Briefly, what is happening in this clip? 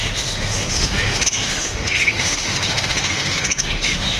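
Many caged budgerigars chattering and chirping at once: a dense, unbroken chatter of short high chirps.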